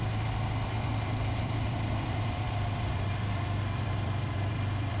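Honda CB500X's parallel-twin engine running steadily, with an even low hum that does not rise or fall.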